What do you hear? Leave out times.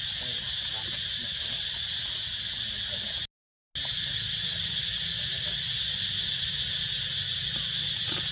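Steady high-pitched buzzing of an insect chorus over a low steady rumble.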